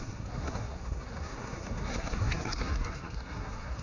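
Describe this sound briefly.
Mountain bike descending a rough dirt trail at speed: wind buffeting the GoPro Hero 5 microphone and tyres rumbling over the ground, with frequent sharp clicks and knocks as the bike rattles over bumps.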